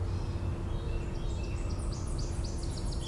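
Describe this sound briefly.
Field recording of songbirds singing, short whistled phrases from more than one bird.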